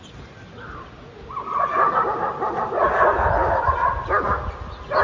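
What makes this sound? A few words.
dog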